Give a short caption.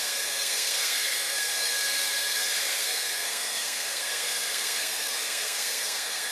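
Handheld hair dryer blowing steadily over a watercolour painting to dry the paint, with a faint steady whine above the air noise.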